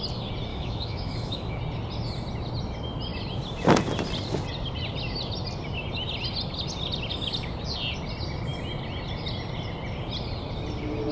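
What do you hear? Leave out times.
Outdoor ambience: many small birds chirping over a steady low background rumble.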